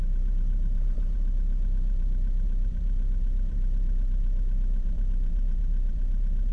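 Daihatsu Feroza's four-cylinder engine running steadily as the 4x4 drives through deep snow, a constant low drone.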